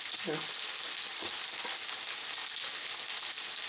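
Carrots, fennel, sweet pepper and celery sizzling in hot oil in a pan, a steady hiss. A couple of short knife knocks on a plastic cutting board in the middle.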